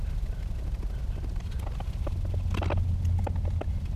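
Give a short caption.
Screwdriver clicking and scraping on the screws of an outdoor outlet's plastic weatherproof cover as it is taken apart.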